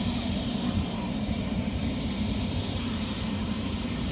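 Bell 206-style single-turbine helicopter running close by with its main rotor turning: a steady low rotor rumble under a high, steady turbine whine and rushing air.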